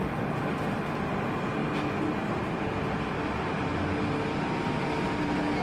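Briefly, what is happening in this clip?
MTR M-Train electric multiple unit heard from inside the car while running: a steady rumble of the train in motion.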